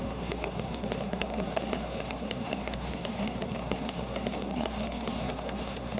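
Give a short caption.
Stick-welding arc crackling steadily as a 3/32-inch 7018 low-hydrogen rod burns in a cap pass at about 100 amps, over a steady engine hum.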